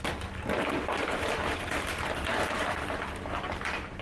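Paper and plastic food packaging crinkling and rustling in irregular crackles as a roasted chicken is pulled out of its wrapping, loudest about half a second in.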